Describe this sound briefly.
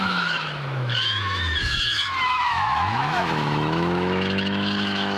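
Nissan S15 Silvia drift car's engine revving hard through a drift, with its tyres squealing and skidding throughout.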